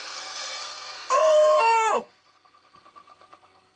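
A steady, droning score, then a loud monster roar from the film trailer about a second in. The roar lasts about a second, holds its pitch and then falls away at the end, and it is followed by a much quieter stretch.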